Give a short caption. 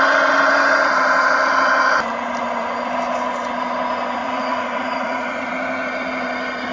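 Drive train of a radio-controlled O&K L25 model wheel loader running under load as its bucket pushes into a pile of soil, a steady hum.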